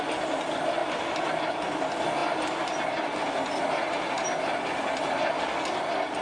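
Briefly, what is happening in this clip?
A 1.8 m-wide roll-type welded wire mesh machine running: a steady, rapid mechanical clatter from its welding head and mesh feed.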